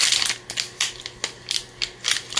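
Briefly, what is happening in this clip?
Plastic packaging crinkling and crackling in irregular short bursts as a wrapped toy packet and a plastic bag are handled.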